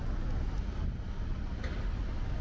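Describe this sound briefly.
Steady rumble of city road traffic, with double-decker buses and cars passing close.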